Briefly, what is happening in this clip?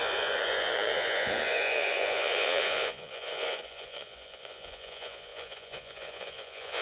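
Eton Microlink FR160 weather radio hissing with static on a weak NOAA weather band signal, with a few faint knocks as it is handled.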